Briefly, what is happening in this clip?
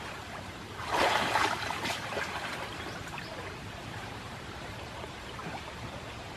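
River water running steadily, with splashes and sloshing as a person swims and wades through it.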